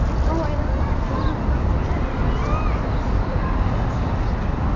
Millennium Park, Chicago, IL, USA - Soundwalk from Lurie Garden to Randolph Street
Soundwalk from Lurie Garden to Randolph Street. Includes sounds of birds and pedestrians in the garden, street traffic, and Grant Park Orchestra concert at Pritzker Pavilion.
18 July 2014